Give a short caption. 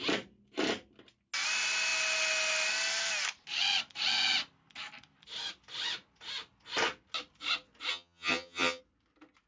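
Cordless drill-driver driving screws into wooden trim.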